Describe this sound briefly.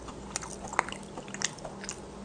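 Macarons being chewed and bitten, close to a clip-on microphone: crisp meringue shells crunching and crackling in many small irregular clicks.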